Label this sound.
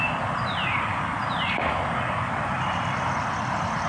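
bird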